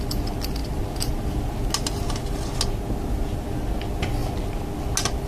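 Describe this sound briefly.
Small, sparse clicks and taps of the metal tip parts of a butane soldering iron being unscrewed and handled over a metal tin tray.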